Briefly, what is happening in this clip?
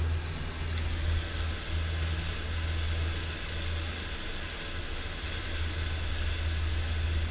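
A boat's engine heard from inside the cabin, running steadily at low speed.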